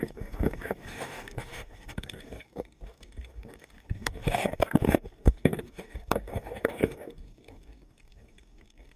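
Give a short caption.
Muffled underwater noise recorded through a camera housing while the freediver swims: three spells of louder rushing water and clicking or knocking.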